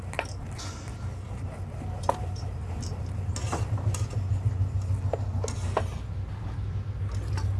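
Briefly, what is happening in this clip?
Scattered clinks and taps of cooking utensils: metal tongs and a spatula on a griddle (tawa), and a rolling pin knocking on a steel plate, over a steady low hum.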